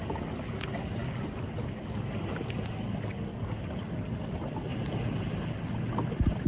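Kayak under way on open water: a steady wash of water and wind on the microphone, with a few loud knocks close together near the end.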